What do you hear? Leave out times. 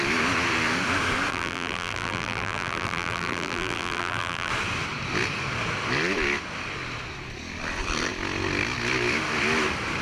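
Motocross bike engine racing over a dirt track, its revs rising and falling over and over through gear changes and throttle changes, with a few short knocks.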